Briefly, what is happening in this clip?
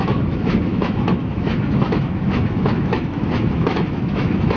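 Empty open-top freight wagons rolling slowly past, their steel wheels clicking and clanking continuously on the rails over a steady low rumble.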